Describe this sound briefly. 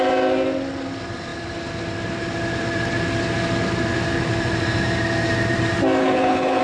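Norfolk Southern Tier 4 GE diesel locomotive's multi-chime air horn sounding the grade-crossing signal: long, long, short, long. Under it the locomotive's engine rumbles, growing as the train nears the crossing.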